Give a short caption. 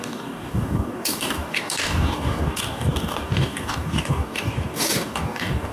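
Close-up eating sounds of a man chewing fish meat picked by hand from a fish head.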